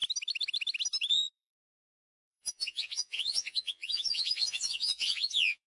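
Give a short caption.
European goldfinch singing.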